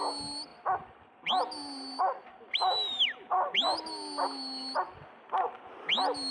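Huntaway dog barking repeatedly, about two barks a second, as it drives sheep up the hill in a straight hunt, while the handler blows a series of loud rising shepherd's whistles as commands.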